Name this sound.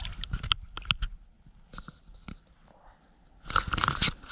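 kayak handling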